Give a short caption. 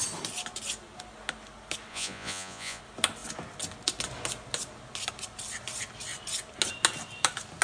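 A mixing utensil scraping and knocking against a stainless steel bowl in irregular strokes, folding whipped cream into a popcorn mousse base.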